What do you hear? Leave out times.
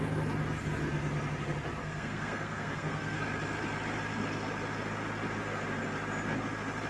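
Backhoe's diesel engine running steadily while its bucket digs in the pit.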